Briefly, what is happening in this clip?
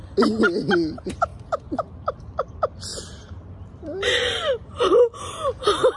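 A woman laughing in short bursts, with gasps and breathy squeals between them.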